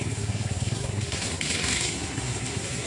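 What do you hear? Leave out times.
A diesel engine running steadily, revving up and easing off a few times.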